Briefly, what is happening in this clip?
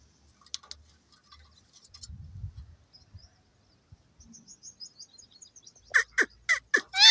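Caged ring-necked parakeets calling: after a quiet start, a quick run of harsh repeated calls.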